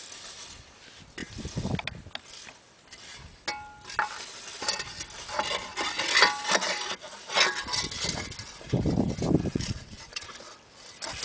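Thin rusty sheet-steel brake-disc dust shield being handled and fitted around a wheel hub: irregular scraping and rattling of metal on metal, with a short metallic ring about three and a half seconds in.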